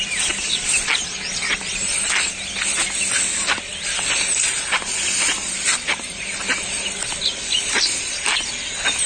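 Outdoor rural ambience: birds chirping, with scattered sharp clicks and knocks about once or twice a second.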